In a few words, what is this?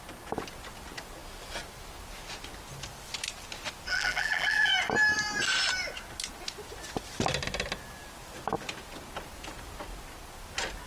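rooster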